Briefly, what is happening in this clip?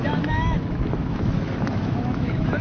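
Wind buffeting an action camera's microphone over open water, a steady low rumble, with water lapping and splashing around a kayak.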